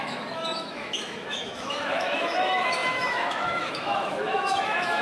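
Basketball dribbled on a hardwood gym floor, with faint voices and crowd murmur echoing in the hall.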